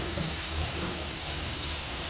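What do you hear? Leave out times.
Garden hose spray nozzle jetting water against a brick wall and pipe fitting: a steady hiss and splatter of spray.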